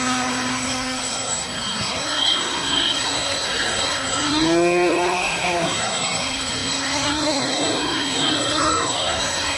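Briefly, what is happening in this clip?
Electric motor and propeller of a Carbon-Z Yak 54 3X RC aerobatic plane in flight, a whining drone whose pitch rises, falls and levels off again and again as the throttle changes.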